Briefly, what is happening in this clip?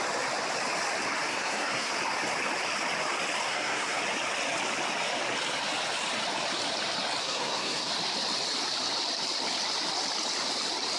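Water pouring over a low concrete weir and splashing into churning water below, a steady rushing noise with no change throughout.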